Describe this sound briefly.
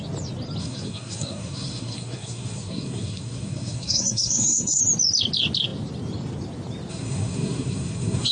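European robin singing.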